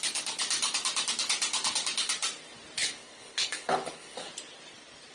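Fork beating eggs in a small plastic bowl: fast, even clicking at about eight strokes a second that stops about two and a half seconds in, followed by a few separate clicks and knocks.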